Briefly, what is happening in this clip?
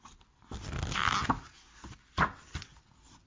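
A picture book's page being turned by hand.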